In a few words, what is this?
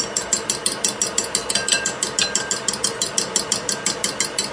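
fork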